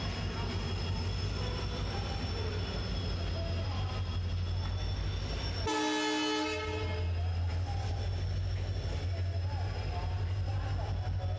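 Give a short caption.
Express passenger train passing close by.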